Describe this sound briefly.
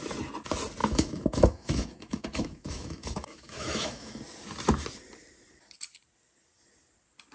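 Cardboard product boxes handled by hand.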